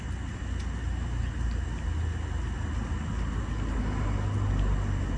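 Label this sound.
car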